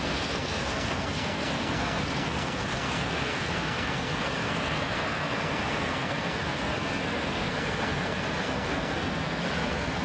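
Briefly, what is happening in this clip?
Freight train of open coal wagons rolling past at speed: a steady rolling noise of steel wheels on the rails.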